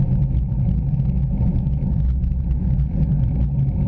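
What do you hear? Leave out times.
Steady wind buffeting and road rumble on a bicycle-mounted Garmin VIRB action camera's microphone as a road bike climbs at about 22 km/h. It is a loud, even, low rumble with no distinct events.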